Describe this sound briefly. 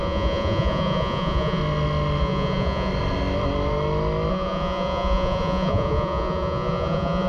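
A 2018 Triumph Street Triple 765 RS's inline three-cylinder engine running through a Yoshimura Alpha T exhaust while riding. The pitch climbs as the bike accelerates and drops each time the throttle eases or it shifts, several times over.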